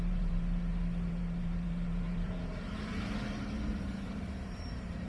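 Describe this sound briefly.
Airliner cabin noise as the jet taxis on the runway: a steady jet engine hum over a low rumble.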